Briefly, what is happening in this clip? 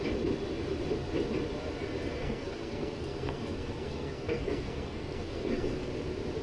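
Passenger train running, heard from inside the car: a steady rumble with scattered clicks from the wheels and a steady tone that rises slowly in pitch.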